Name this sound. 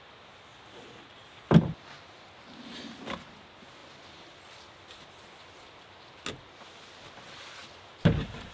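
knocks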